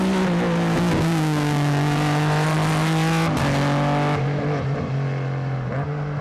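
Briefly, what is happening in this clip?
Classic racing car engines at full throttle, one car after another. The pitch climbs through each gear and drops back at every shift.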